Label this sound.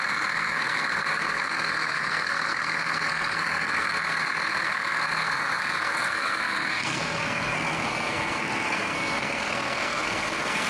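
truck engine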